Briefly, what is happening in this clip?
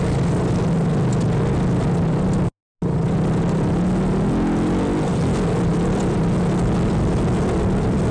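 KTM RC single-cylinder motorcycle engine running at a fairly steady pace while riding over a rough rocky track, under a constant loud rush of noise.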